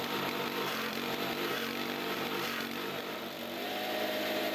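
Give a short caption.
Small petrol engine driving a forage chaff-cutter, running steadily while leafy fodder is fed into the blades.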